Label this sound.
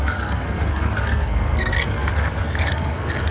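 lorikeet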